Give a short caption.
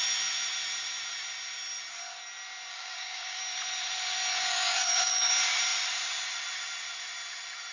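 A John Deere 9500 combine harvesting soybeans, heard sped up.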